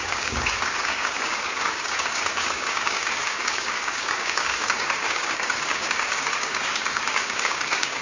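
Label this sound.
applause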